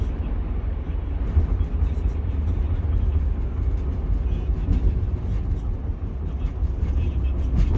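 Steady low rumble of road and engine noise from a moving road vehicle.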